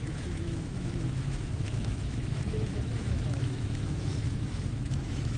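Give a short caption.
City street ambience: a steady low rumble of traffic on the wet road, with indistinct voices of passersby, growing somewhat louder past the two-thirds mark.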